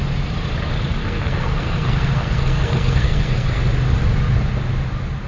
Yonghe District, New Taipei City - Follow the footsteps
Follow the footsteps, Sony PCM D50 + Soundman OKM II